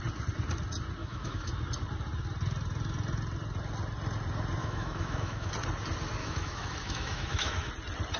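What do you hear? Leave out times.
Small vehicle engine running steadily with a low rumble.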